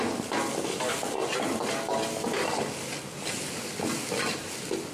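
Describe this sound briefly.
Metal ladle scraping and clanking against a black kadai as onions and tomatoes are stirred and sizzle in hot oil.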